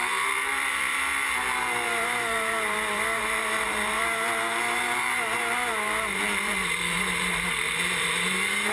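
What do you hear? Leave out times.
Open-wheel single-seat race car engine heard on board while it laps a cone course, the revs repeatedly dropping and climbing again through the corners and straights.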